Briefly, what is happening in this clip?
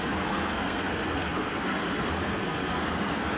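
Creek water pouring over a small rocky cascade, a steady rushing.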